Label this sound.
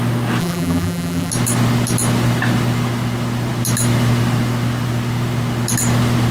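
computer mouse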